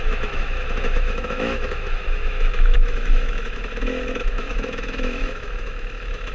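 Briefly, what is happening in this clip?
Dirt bike engine revving up and down as it is ridden along a rough trail, the pitch rising and falling with the throttle, with wind buffeting the helmet-mounted microphone.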